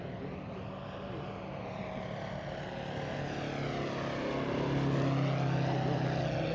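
Moki 250cc five-cylinder radial engine and large propeller of a 40%-scale Sukhoi Su-31 model aircraft flying past. The steady engine note grows louder as the plane comes closer, is loudest about five seconds in, then begins to fade.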